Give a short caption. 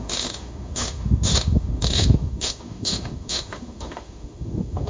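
Small hand ratchet clicking as it drives screws back into a motorcycle's side fairing panel.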